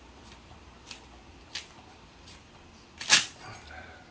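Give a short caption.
A few sharp clicks and knocks from handling the cut watermelon and tableware.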